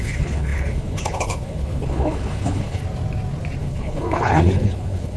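Cat yowling while mating, a short faint call about two seconds in and a longer, louder yowl near the end.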